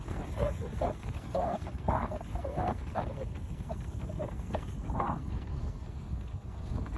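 Wind buffeting a handheld phone's microphone while skiing downhill, a constant low rumble, with skis scraping over groomed snow in irregular short bursts as the skier turns.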